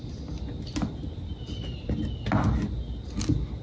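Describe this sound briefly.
Disassembled automotive AC compressor turned by hand, its pistons sliding back and forth in their bores: faint metallic clicks and several short high squeaks.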